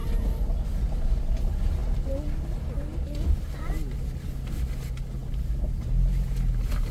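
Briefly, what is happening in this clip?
Low, steady engine and tyre rumble heard inside an SUV's cabin as it drives slowly over a rocky gravel track, the engine note shifting a little in pitch with speed. Faint voices talk in the background.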